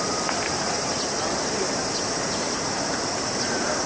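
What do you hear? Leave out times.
Steady high-pitched buzzing of a summer insect chorus.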